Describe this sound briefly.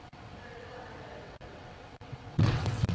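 Table tennis rally.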